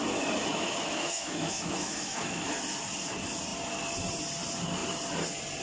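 Small electric pressure washer running steadily, with the hiss of its water jet spraying the air conditioner's evaporator coil.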